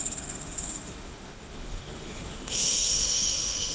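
Outdoor ambience dominated by insects: a pulsing high chirping in the first second, then a louder, steady high buzz from about two and a half seconds in, over a low rumble of background noise.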